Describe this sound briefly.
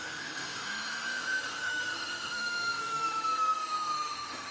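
Micro RC helicopters' electric rotor motors whining as they hover until their batteries run flat.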